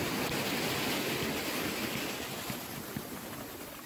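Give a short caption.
Small waves washing onto a sandy beach.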